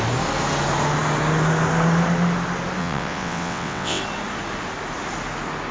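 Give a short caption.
Road traffic noise.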